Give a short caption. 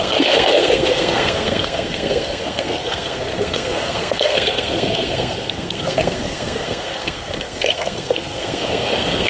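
Small sea waves lapping and splashing faintly against shoreline rocks.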